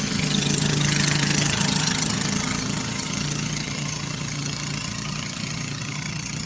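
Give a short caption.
A motor vehicle's engine passing by.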